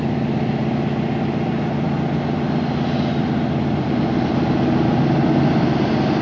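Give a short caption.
British Rail Class 56 diesel locomotive approaching with a goods train. Its Ruston-Paxman 16-cylinder diesel engine makes a steady, deep drone that grows steadily louder as the locomotive nears.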